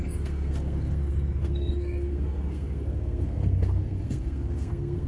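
City bus engine running with a steady low rumble, heard from inside the bus, with a few light clicks and knocks.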